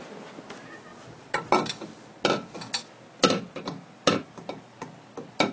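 A run of sharp, irregular clicks and taps, several a second, starting a little under one and a half seconds in, some with a short ring after them.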